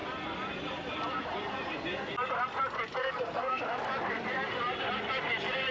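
Busy street traffic, with vehicle engines running and passing close, under the steady talk of many people's voices.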